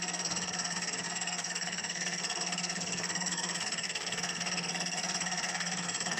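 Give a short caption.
Bench milling machine running with a boring head cutting a curved saddle into a small metal cylinder block, a steady whine of motor and spindle with the cutter working the metal.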